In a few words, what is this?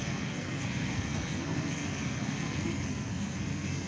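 freight train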